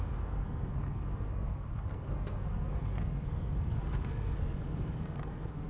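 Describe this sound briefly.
Semi-truck diesel engines running across a truck stop lot: a steady low rumble.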